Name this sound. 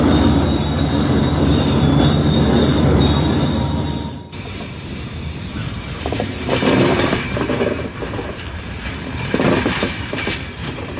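freight train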